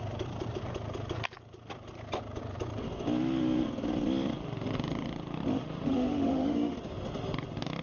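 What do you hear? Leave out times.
KTM enduro dirt bike engine revving up and down repeatedly while riding a rough trail, with occasional sharp knocks.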